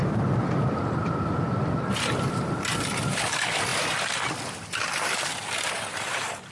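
A low rumble of wind, then from about two seconds in, a shellfish rake's metal tines scraping and crunching through wet gravel and shells in a series of strokes.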